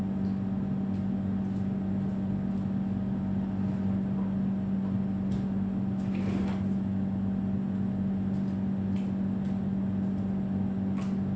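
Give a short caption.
A steady machine hum with a constant low tone that does not change. Short clicks and rustles come through it a few times.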